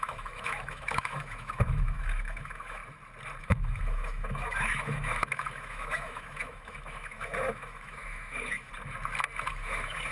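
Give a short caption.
Water rushing and splashing along the bow of a Laser sailing dinghy as its hull drives through choppy water, with spray slapping the deck close to the microphone.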